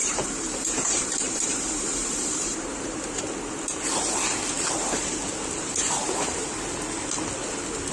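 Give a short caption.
Mushrooms sizzling in a wok while a wooden spatula stirs them, with a steady hiss and scattered short knocks and scrapes of the spatula against the pan.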